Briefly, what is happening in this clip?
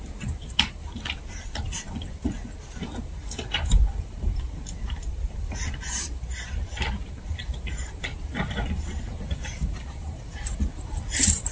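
Two Chihuahua puppies mouthing, tugging and nosing through plush and rope toys: irregular small clicks, rustles and chewing sounds.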